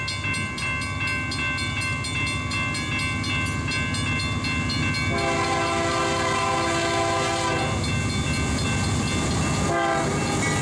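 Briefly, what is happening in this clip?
A Union Pacific diesel freight locomotive's multi-chime air horn sounds as a heavy grain train approaches and passes, over a rising rumble of diesel engines and steel wheels on rail.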